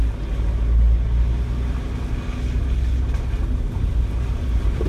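Jeep driving slowly along a muddy, rutted dirt trail, heard from inside the cab: a steady low rumble of the engine and drivetrain that swells slightly about a second in.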